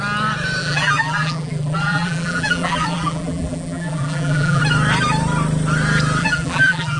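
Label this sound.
birds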